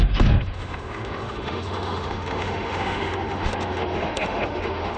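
A car door shuts with two quick heavy thuds, then the car's engine and road noise run steadily, heard from inside the cabin.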